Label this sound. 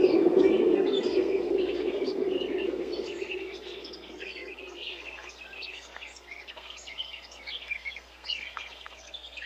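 wind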